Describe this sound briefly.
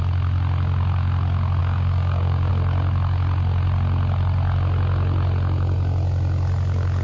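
Thorp T18 light aircraft's piston engine and propeller running at a steady, unchanging speed, a deep even drone.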